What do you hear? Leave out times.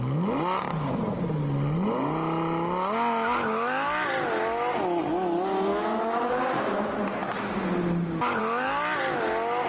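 Lamborghini Huracan Evo's V10 through a straight-piped Soul Performance titanium exhaust, with no muffler or cats.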